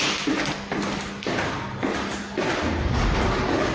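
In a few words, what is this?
footsteps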